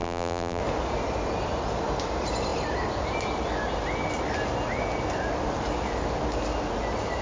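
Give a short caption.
Woodland ambience.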